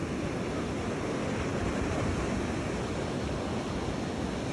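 Ocean surf breaking and washing up the sand at the shoreline, a steady rushing wash.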